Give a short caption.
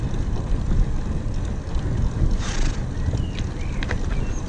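Wind buffeting the microphone of a camera on a cyclist riding a bicycle along a paved street, a steady low rush.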